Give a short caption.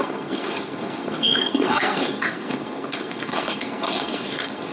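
Close, faint eating sounds of crispy breaded fried chicken being bitten and chewed.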